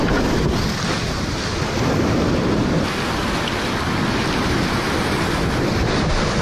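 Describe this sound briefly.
Whitewater rapids rushing and splashing close around a kayak, a loud steady roar of water that swells and eases as the boat runs the rapid, with wind and spray buffeting the microphone.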